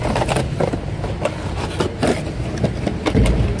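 Cardboard box being torn open by hand, with crackling, rustling handling noise and a dull thump about three and a half seconds in as the bottle comes out.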